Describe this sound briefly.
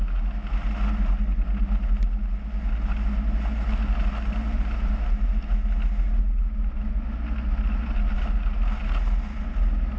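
Car driving steadily along the road, heavy wind rumble on an outside-mounted camera's microphone over a continuous engine and tyre drone.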